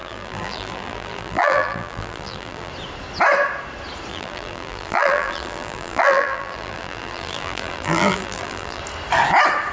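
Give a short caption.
Dogs barking in play while they play-fight: about eleven short, sharp barks, singly or in quick pairs, spaced irregularly.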